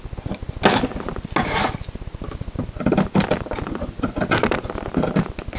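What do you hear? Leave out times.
Randall 28 knife blade striking into a wooden plank.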